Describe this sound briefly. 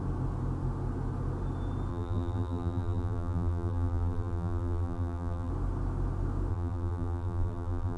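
Steady low idling engine rumble with an even hum, heard inside a car's cabin.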